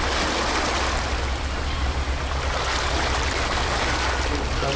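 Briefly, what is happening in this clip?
Ocean surf breaking on the shore.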